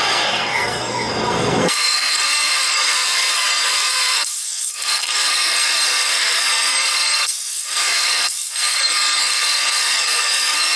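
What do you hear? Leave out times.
Ryobi 10-inch sliding compound miter saw spinning up and crosscutting cedar 4x4s. The blade whine rises as the motor comes up to speed and falls as it winds down, and a steady high whine follows with several brief breaks.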